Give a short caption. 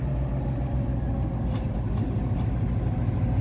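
GM G22 diesel-electric locomotive pulling two Materfer coaches into a station.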